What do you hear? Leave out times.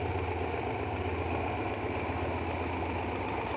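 General Electric GEA-class diesel-electric locomotive running with a steady low diesel drone as it hauls a passenger train slowly past.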